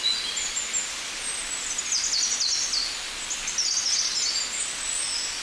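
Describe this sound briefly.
Birds chirping and calling in the background.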